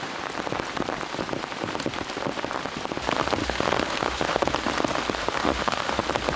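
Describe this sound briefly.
Heavy rain pattering on a tent, a dense crackle of countless drops.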